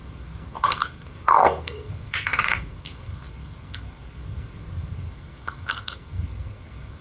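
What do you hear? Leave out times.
Small plastic cosmetic containers being handled and opened: a string of clicks and short scraping taps.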